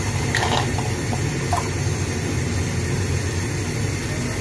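Steady low rumble of a lit stove burner under an aluminium pot of water heating toward the boil, with a few faint light clicks in the first two seconds.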